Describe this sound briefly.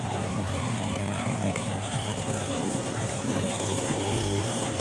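Märklin SK 800 tinplate model train running on its track.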